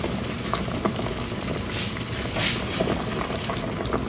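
Fish broth boiling in a stainless steel pot, a steady bubbling with small pops, and a brief louder rush about two and a half seconds in.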